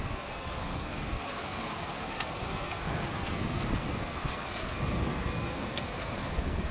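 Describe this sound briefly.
Heavy rain pouring steadily.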